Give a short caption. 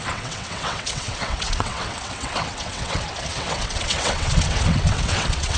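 Hoofbeats of a ridden horse on the soft dirt of an arena.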